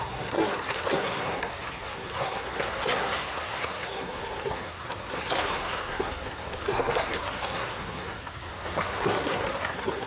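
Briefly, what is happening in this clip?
Running water of a stream: a steady babbling trickle with many small splashes and gurgles.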